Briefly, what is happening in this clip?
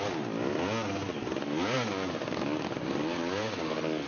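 Four-wheeler (ATV) engine running hard, its pitch rising and falling again and again as the throttle is worked over rough ground.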